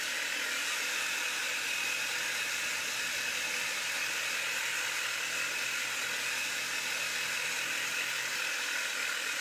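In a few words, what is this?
electric motor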